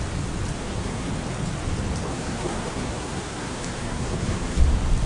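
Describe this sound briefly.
Steady rain with thunder rumbling several times.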